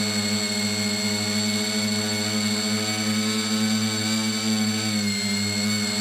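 Bambucopter Bluebird tricopter's electric motors and propellers running in flight, a steady multi-tone buzzing whine recorded from the camera on board, its pitch dipping slightly about five seconds in.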